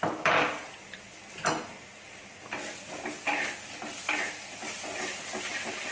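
Ginger-garlic paste being added to onions frying in hot mustard oil in a clay pot: two sharp knocks of a spoon on the pot, the first the loudest, then sizzling with the scrape of stirring strokes.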